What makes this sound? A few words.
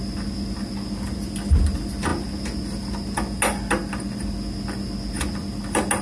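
computer parts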